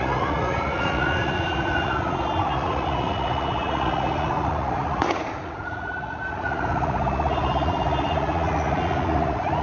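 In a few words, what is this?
siren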